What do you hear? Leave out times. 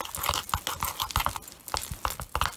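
Spoon stirring a thick paste of cornstarch, shampoo and body lotion in a ceramic bowl.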